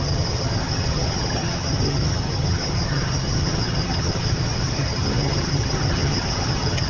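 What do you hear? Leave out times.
Steady, high-pitched chorus of forest insects trilling without a break.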